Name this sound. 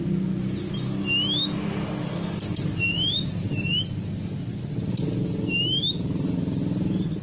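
flycatcher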